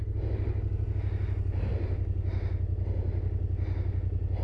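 Yamaha Ténéré 700's parallel-twin engine running steadily at low revs as the motorcycle rolls slowly downhill, with the tyres crunching over loose gravel.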